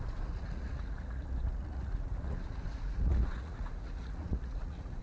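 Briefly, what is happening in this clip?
Steady wind rumble buffeting the microphone on a small fishing boat at sea.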